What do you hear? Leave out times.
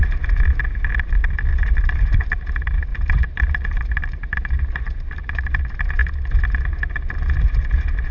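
Mountain bike riding fast down a leaf-covered dirt trail, heard from a camera mounted on the rider or bike. There is a steady low rumble of wind on the microphone and tyres on the ground, a continuous higher whirr, and scattered sharp knocks as the bike hits bumps.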